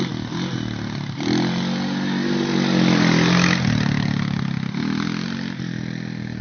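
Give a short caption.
Honda Recon ATV's single-cylinder engine revving up and down in repeated bursts as the quad slides around on grass.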